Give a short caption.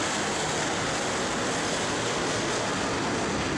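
Boeing 777-200ER's Rolls-Royce Trent 800 jet engines spooling up for takeoff.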